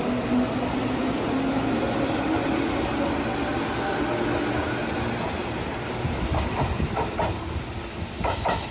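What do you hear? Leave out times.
Tobu 8000-series electric train pulling away, its traction motors whining upward in pitch as it gathers speed over a steady rolling rumble.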